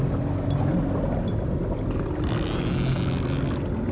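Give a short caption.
Fishing boat's motor running steadily with a low hum.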